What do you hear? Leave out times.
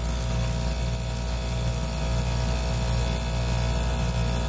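Copeland scroll compressor of an old heat pump outdoor unit running rough, a steady low hum with a regular pulsing.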